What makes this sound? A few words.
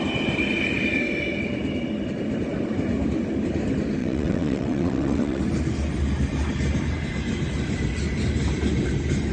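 freight train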